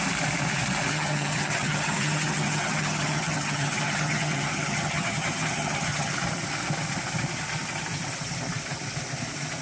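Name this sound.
waterfall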